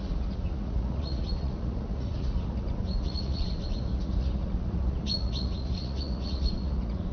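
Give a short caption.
Young common pheasant chicks peeping.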